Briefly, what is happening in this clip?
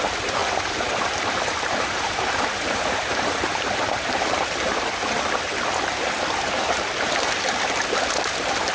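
Water rushing and gurgling steadily as it spins down a whirlpool vortex, with a few brief sharper knocks now and then.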